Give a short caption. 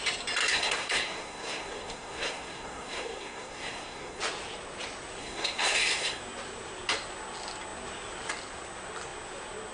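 Sample holders being set onto the racks inside a Genevac HT12 evaporator chamber.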